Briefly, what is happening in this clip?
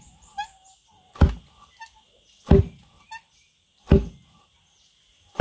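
Foot-operated lever pestle pounding chopped stalks in a hollowed wooden log mortar.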